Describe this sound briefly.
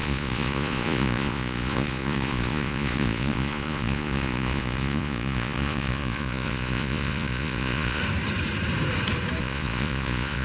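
A long train of ballast hopper wagons rolling past close by: a loud, steady noise of steel wheels running on the rails.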